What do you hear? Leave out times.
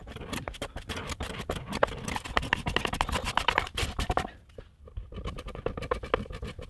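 Paint scraper dragged over a guitar body, lifting nitro finish softened by paint stripper off the mahogany.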